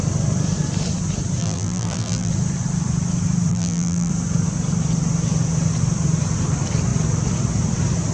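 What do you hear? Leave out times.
Steady outdoor ambience.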